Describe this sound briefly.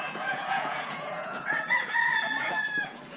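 Chickens: a rooster crowing.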